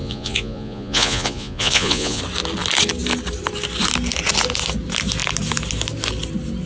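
A small crimp-edged plastic wrapper packet being pulled and torn open by hand: a run of crinkling, crackling tears between about one and six seconds in, loudest around three seconds.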